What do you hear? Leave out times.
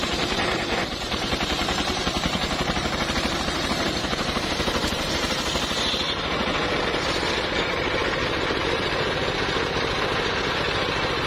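Homemade circular sawmill ripping a teak log: the blade cuts steadily through the wood over the fast, even thumping of the single-cylinder diesel engine that drives it.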